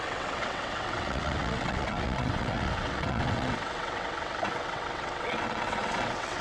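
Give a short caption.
Land Rover Discovery 5 crawling slowly over a rutted forest track, its engine running low and steady.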